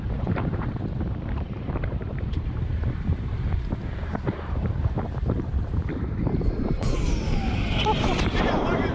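Wind buffeting the microphone on a moving boat, with water knocking against the hull. About six and a half seconds in, a Blue Angels F/A-18 Hornet jet swells in over the wind, its whine falling in pitch as it passes.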